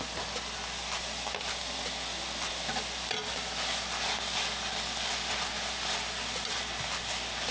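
Pulled pork, cauliflower and green beans sizzling in coconut oil in a steel skillet as they are stirred with a spatula. A few sharp clicks of the spatula against the pan come about one and a half, three and a half and six and a half seconds in.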